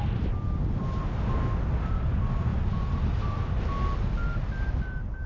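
Paragliding variometer beeping about twice a second, the short beeps rising in pitch as the climb strengthens, signalling the glider is in rising air. Loud wind rush on the microphone runs underneath.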